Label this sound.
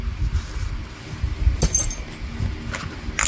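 stone abrading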